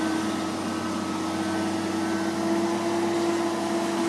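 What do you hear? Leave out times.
Engine of a boat travel lift running steadily under load.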